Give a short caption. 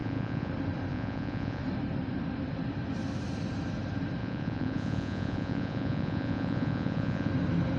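Two NR class GE diesel-electric locomotives hauling a freight train slowly past.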